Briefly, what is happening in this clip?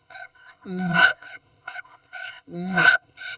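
A flock of Canada geese honking.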